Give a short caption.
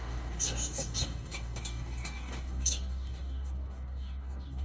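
Wing nut being turned off the steel air cleaner lid of a Chevy C/K pickup by hand, with scattered light metallic clicks and rattles of the lid. A steady low hum runs beneath.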